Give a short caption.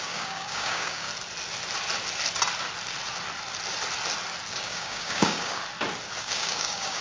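A plastic-gloved hand rubbing butter into flour and sugar in a stainless steel bowl: a steady gritty rustle with a few sharp knocks against the bowl, as the butter is worked through the dry ingredients.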